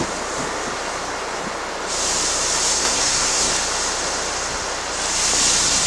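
A 50-50 coolant-and-water mix hissing as it boils off a red-hot exhaust manifold, the hiss swelling louder about two seconds in and again about five seconds in.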